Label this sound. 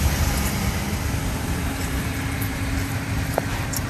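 waterfowl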